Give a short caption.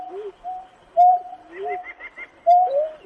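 Greater painted-snipe, a female, giving its low hooting call to others.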